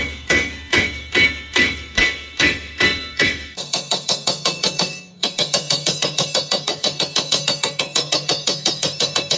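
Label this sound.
hacksaw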